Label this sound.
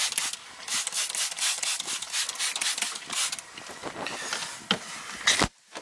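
rubbing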